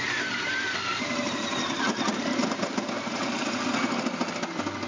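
Electric drill turning a 2-inch hole saw through a welded sheet-metal firewall patch panel: the motor whines, dropping in pitch about half a second in, and the saw teeth grind steadily through the metal.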